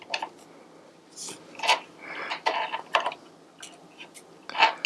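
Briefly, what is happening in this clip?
Metal wrench on the axle nut of an e-bike rear hub motor, loosening it in short turns: a series of irregular metallic clicks and clinks.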